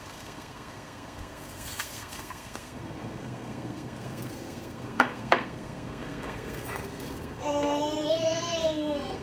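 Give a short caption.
Sparse sharp clicks and knocks of plastic one-handed bar clamps and a wooden chopping board being handled and clamped to a table, over a steady background hum.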